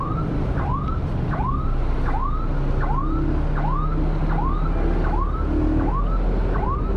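Kawasaki KSR 110 ridden along, a steady rumble of engine and wind, with a short rising chirp repeating evenly about every 0.7 seconds over it.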